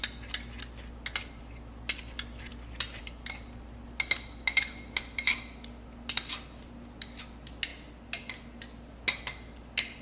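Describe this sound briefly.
Two metal ice cream spades scraping and clacking on a frozen granite slab as ice cream is chopped and folded.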